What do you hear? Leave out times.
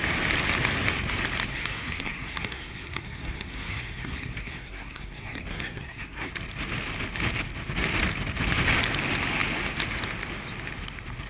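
Strong wind buffeting the microphone over heavy seas rushing and breaking against a ship's steel bow. The sound rises in a few louder surges and falls back between them.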